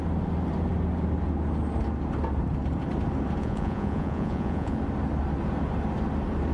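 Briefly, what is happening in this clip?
Camper van driving at road speed, heard from inside the cab: a steady drone of engine hum and tyre noise.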